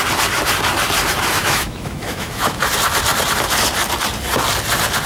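Hand scrub brush scrubbing foamy glycerin soap into saddle leather: quick back-and-forth scratching of the bristles, with a short pause about two seconds in.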